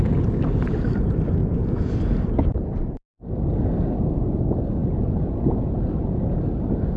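Choppy sea water sloshing against a kayak hull, with wind on the microphone and a few light clicks in the first half. The sound cuts out completely for a moment a little under three and a half seconds in.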